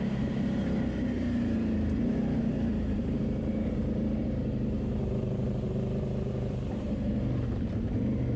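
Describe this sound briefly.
Can-Am Renegade 800 ATV's V-twin engine running steadily under way on a trail, its pitch rising and dipping a little as the throttle changes.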